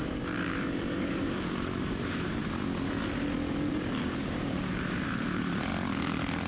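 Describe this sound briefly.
KTM EXC-F 350's single-cylinder four-stroke engine, fitted with an FMF exhaust, running under way, its pitch rising and falling with the throttle.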